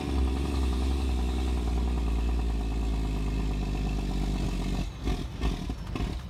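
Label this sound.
truck engine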